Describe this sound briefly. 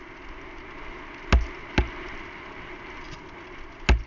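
Mountain bike ridden fast on a dirt forest trail, heard from a camera mounted on the bike.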